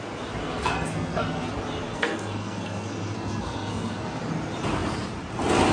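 Metal clinks of a ladle on steel pans twice, then a loud splash near the end as a cooked trotter is lifted out of a big pot of broth and the liquid pours back in, over a steady low hum.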